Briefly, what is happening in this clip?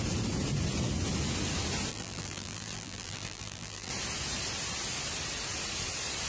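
Heavy monsoon downpour, a steady even hiss of rain.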